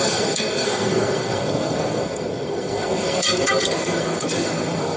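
Junction box cover clinking as it is fitted back in place: one sharp click about half a second in, then a quick run of clinks around three and a half seconds and one more shortly after, over faint steady background noise.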